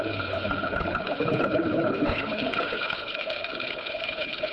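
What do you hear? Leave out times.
Underwater noise picked up by a dive camera.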